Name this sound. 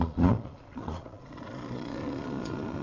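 refrigerator fan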